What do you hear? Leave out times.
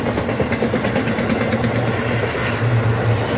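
Double-stack container freight cars rolling past close by.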